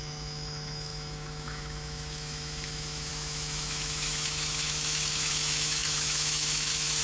the fountains at local cultural center. the recording has three parts. 1. accoustic, 2. accoustic + electromagnetic field, 3. electromagnetic field (the work of pump motors)